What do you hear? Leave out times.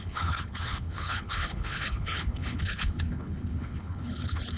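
Small knife blade cutting and scraping around the skin of a red apple, a run of short, irregular rasping strokes.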